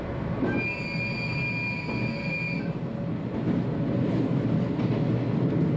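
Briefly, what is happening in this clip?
Running noise of a JR 719-series electric train heard from inside the car: a steady rumble of wheels on rails with irregular clicks over the rail joints.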